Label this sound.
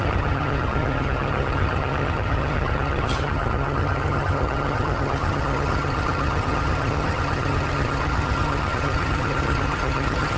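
snowcat engine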